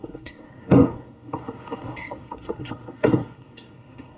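Dishes and tableware handled on a table: two short clinks with a brief high ring and two duller, louder knocks, the loudest about a second in.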